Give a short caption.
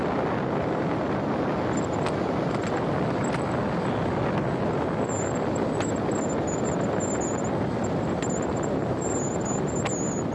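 Steady rush of wind on the microphone and road noise from a moving motorcycle.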